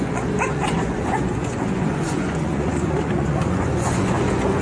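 Labrador puppies whimpering in several short high squeaks in the first half, over a steady low hum.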